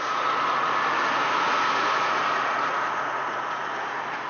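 Snowmobile engine running at speed as it drives past towing a sled, growing louder just after the start and fading away through the second half.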